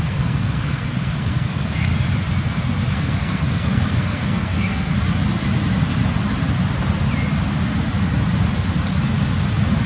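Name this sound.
ambient noise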